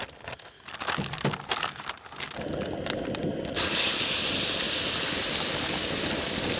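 A few light clicks and knocks, then a crackling sizzle that starts about two and a half seconds in, jumps sharply louder a second later and holds steady: turkey nuggets coated in egg and taco seasoning frying in a hot hand-forged pan.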